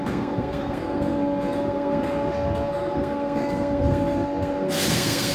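Merseyrail electric multiple unit standing at the platform, its equipment giving a steady hum of several held tones while its sliding doors close. About five seconds in, a loud hiss of air starts suddenly and holds, as the train readies to depart.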